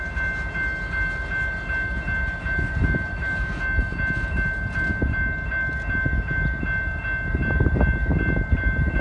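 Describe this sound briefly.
Locomotive air horn on a BNSF GP60 (a Metrolink-type Nathan P2).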